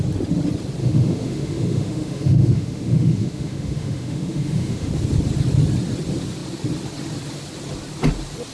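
Thunder rolling in a long low rumble that swells in waves and fades away over the last few seconds, with rain falling. A single sharp click comes near the end.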